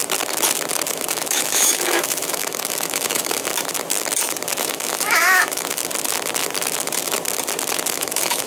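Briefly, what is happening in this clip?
Small clicks, ticks and rustles of hands working a tiny screw into a motherboard with a small screwdriver, the anti-static bag under the board crinkling.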